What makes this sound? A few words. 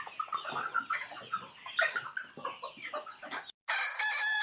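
chicken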